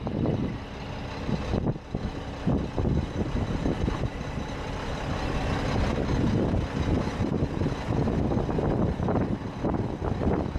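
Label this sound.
engine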